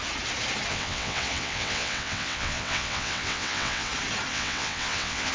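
Steady rain falling on a roof: an even, unbroken hiss.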